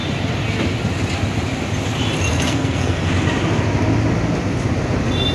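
Steady low rumble of street traffic and idling vehicle engines, with a couple of short light clinks near the start and near the end.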